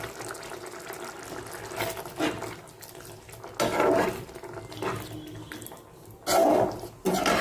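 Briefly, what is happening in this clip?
A spatula scraping and stirring through thick soyabean and potato curry in a pan, mixing in the garam masala just added.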